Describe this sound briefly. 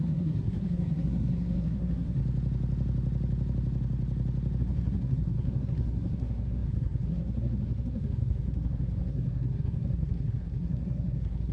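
Yamaha MT-07's 689 cc parallel-twin engine breathing through an Akrapovič carbon full exhaust system, idling steadily with a low, even exhaust note.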